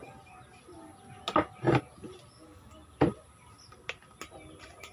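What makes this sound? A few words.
toy gun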